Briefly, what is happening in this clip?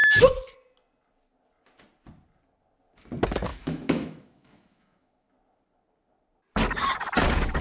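A thud.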